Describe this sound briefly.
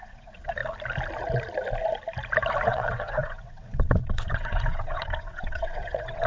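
Water rushing and gurgling around a GoPro Hero3's waterproof housing, heard from underwater beneath a moving kayak, with a few low knocks.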